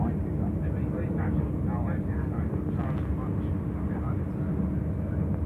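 Steady rumble of a moving passenger train heard from inside the carriage, with a faint steady hum over it.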